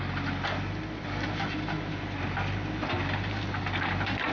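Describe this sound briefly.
JCB 3DX backhoe loader's rear bucket digging into stony soil.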